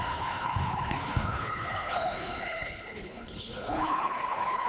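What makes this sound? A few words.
basketball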